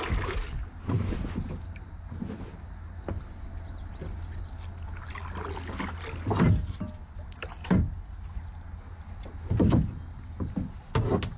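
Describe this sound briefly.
Kayak paddle strokes.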